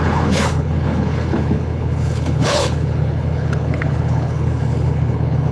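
A plastic snake-rack tub being pulled out of its rack: two short sliding scrapes, the second about two and a half seconds in and the louder, with a few light clicks, over a steady low room hum.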